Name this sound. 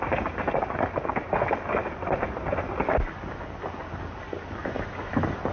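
horse hooves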